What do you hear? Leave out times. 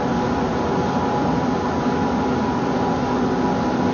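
Steady hum and hiss of an old videotape soundtrack, with a few steady tones and no other event.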